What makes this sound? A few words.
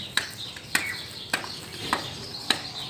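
dough patting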